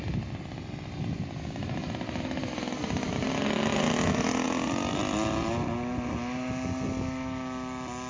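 Engine and propeller of a radio-controlled Sbach aerobatic model plane in flight. It grows louder to a peak about halfway through as the plane passes close, its pitch dipping there, then settles into a steady drone that fades as the plane flies off.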